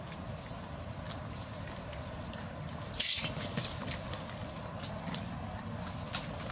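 A macaque gives a shrill scream about halfway through, lasting about half a second, followed by a shorter, weaker cry, as monkeys in the troop chase and lunge at one another.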